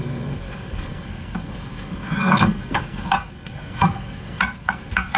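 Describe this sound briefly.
A chef's knife chopping a green onion on a wooden cutting board, in a run of quick, even strokes.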